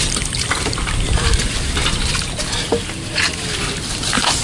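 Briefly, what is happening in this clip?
Water splashing and dripping as small fish are scooped with a plastic mug and tipped into a net-covered pot.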